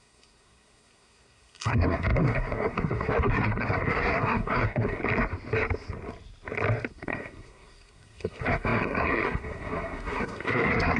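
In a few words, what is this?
handling noise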